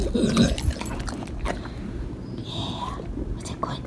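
A yellow Labrador retriever chewing a bite of sausage patty taken from the hand: a quick run of quiet wet mouth clicks in the first second, then a short soft breathy sound about three seconds in.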